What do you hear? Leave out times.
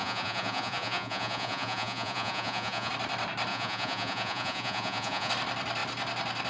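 P-SB7 spirit box sweeping through radio frequencies: a continuous choppy static hiss, in which fragments are heard as words.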